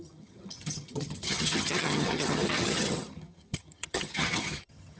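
A loud clattering, scuffling commotion for about two seconds, followed by a single sharp knock.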